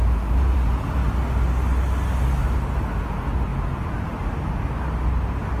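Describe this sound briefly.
Steady traffic noise from cars on a multi-lane urban expressway.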